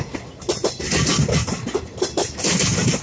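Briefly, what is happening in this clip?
Intermodal container freight train rolling by.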